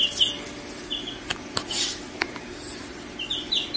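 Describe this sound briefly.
Two Wyandotte chicks peeping, short high falling peeps in quick strings.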